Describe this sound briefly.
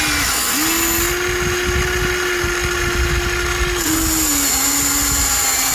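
Electric motors of a Huina remote-controlled toy excavator whining as the boom, arm and bucket move.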